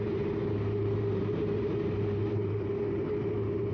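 Steady, loud drone of a small twin-engine propeller plane heard inside the cabin: engines and propellers running at constant cruise power, with a low hum and a higher steady tone.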